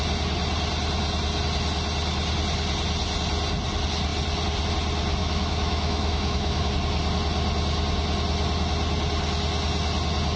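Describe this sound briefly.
WDP4D diesel locomotive's 16-cylinder two-stroke EMD engine idling at standstill: a loud, deep, even drone that holds the same pitch throughout.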